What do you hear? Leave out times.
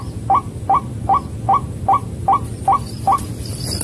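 White-breasted waterhen (ruak-ruak) calling.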